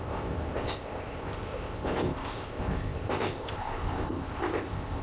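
Electric commuter train running on the Nambu Line, heard from the front car: a steady low rumble with a few sharp clicks as the wheels cross rail joints.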